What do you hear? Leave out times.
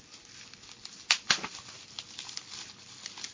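Bubble wrap and plastic packaging being handled and unwrapped, crinkling and rustling with irregular sharp crackles.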